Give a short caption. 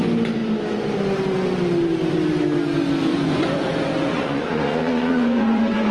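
Several racing motorcycles passing one after another, their engines running hard, each engine note falling in pitch as it goes by.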